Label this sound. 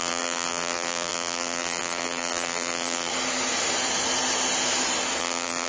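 vacuum cleaner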